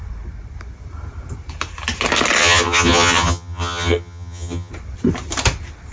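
Foil wrapper of a block of cream cheese crinkling as it is peeled away over a bowl, for about a second and a half, ending in a soft thump. A few light clicks follow.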